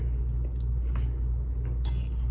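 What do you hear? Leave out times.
A person chewing mouthfuls of beef and broccoli, with scattered small clicks and scrapes of a white plastic fork against the dish, over a steady low hum.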